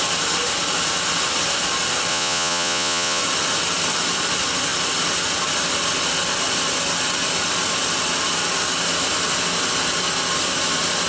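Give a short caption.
Band sawmill running with a steady hiss, its thin band blade sawing lengthwise along a mahogany log.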